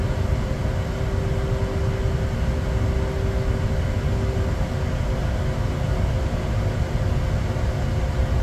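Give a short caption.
Steady cockpit noise of a Bombardier Challenger 350 twin-turbofan business jet in flight: a constant rush of air and low rumble, with two faint steady tones.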